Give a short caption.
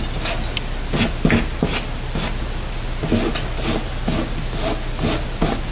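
Crumpled plastic wrap dabbing paint onto a canvas board: faint, irregular soft taps and crinkles, over a steady low hum.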